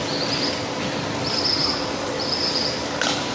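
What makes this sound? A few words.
insect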